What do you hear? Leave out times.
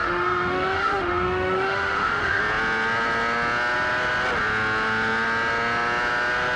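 A Suzuki GSX-R600 race bike's inline-four engine running hard at high revs through a racing lap.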